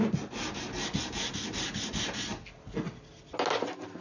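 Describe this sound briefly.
Hand sanding an oak strip with a sanding block: quick, even back-and-forth scrubbing strokes.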